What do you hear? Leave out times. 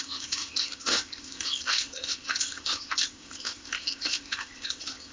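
A person chewing crispy fried chicken close to the microphone: faint, irregular crunching clicks.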